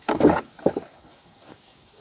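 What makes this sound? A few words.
wood knock, water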